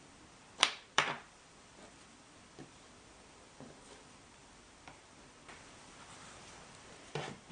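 Hands handling raw dough pieces and a plastic cookie cutter on a wooden board: two sharp knocks about half a second in, a few faint taps, then a longer knock and rub near the end.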